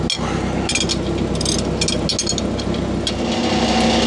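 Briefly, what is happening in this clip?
Metal knocks and clanks from work fitting a rear axle.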